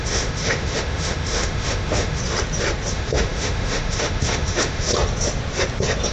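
A hand stirring a dry, crumbly mix of processed bread, corn flour and sweet corn in a stainless steel bowl: faint rhythmic rubbing and scratching, about three strokes a second, with a few light knocks.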